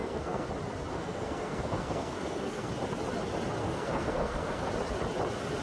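Heavy storm surf breaking on the shore: a steady, loud rush of waves.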